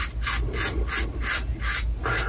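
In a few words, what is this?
safety razor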